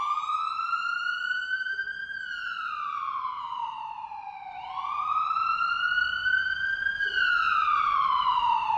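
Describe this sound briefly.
American ambulance siren approaching from a distance, growing louder.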